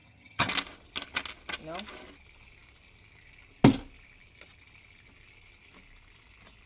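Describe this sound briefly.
Small tabletop water fountain trickling steadily, with tarot cards being shuffled and dealt onto a wooden tabletop.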